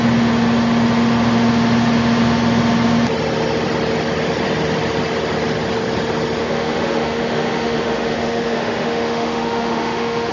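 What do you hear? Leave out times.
Mitsubishi diesel engine of a Kohler generator set running steadily, a constant droning hum with its cooling fan.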